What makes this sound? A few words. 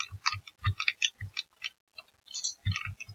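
computer clicks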